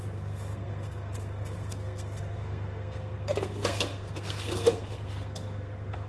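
Kitchen utensils clinking a few times around the middle, a metal spoon knocking against the pot or spice dish while crushed dried coriander is added, over a steady low hum.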